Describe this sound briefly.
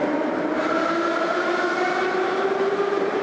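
81-717.5M Moscow metro train pulling away and accelerating: the traction motors give a whine that rises steadily in pitch over the rumble of wheels on rail.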